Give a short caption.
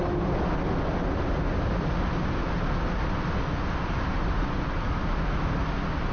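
Audi TT RS's turbocharged five-cylinder engine heard from inside the cabin at expressway cruise, over steady tyre and road noise.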